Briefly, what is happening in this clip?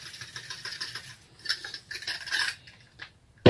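Dry rice grains poured from a glass jar into a stainless steel saucepan.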